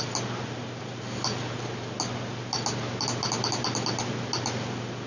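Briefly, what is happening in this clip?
Sharp clicks of a computer mouse button.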